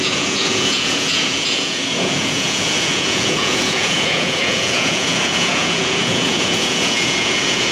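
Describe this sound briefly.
Boatyard workshop noise.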